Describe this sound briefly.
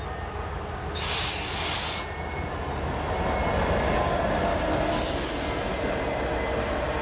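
Canadian Pacific diesel freight locomotive and its train approaching and running past, engine and wheels on the rails, with the locomotive horn sounding as it nears.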